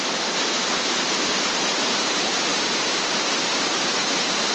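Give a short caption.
Steady hiss of the narration recording's background noise, even throughout, with no other sound.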